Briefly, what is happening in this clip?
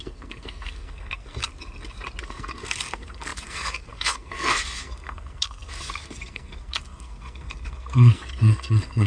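Close-miked chewing and biting of a person eating, a steady run of small wet clicks and mouth sounds.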